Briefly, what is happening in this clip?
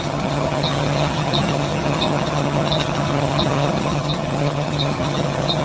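Steady engine and road noise heard from inside a moving intercity coach.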